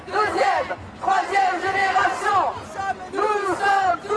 Soundscapes > Urban
Manifestation in Brussels / Nous sommes toustes des enfants d'immigre.e.s
13 th of February 2025, Brussels : national manifestation / demonstration for public services and purchasing power 13 février 2025, Bruxelles : manifestation / grève nationale pour les services publics et le pouvoir d'achat Recorded with Microphone = Sanken CMS-50 (MS) decoded in STEREO Recorder = Sound Devices MixPre 3 I REF = 25_02_13_13_18
antifascist, brussels, demonstration, general, manifestation, streets, strike, voices